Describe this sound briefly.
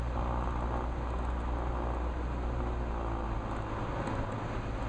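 Cessna 172's engine and propeller droning steadily at reduced power, heard from inside the cockpit during landing.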